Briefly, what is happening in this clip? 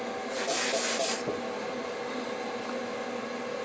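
Wet vapor-blasting cabinet running with a steady hum from its machinery.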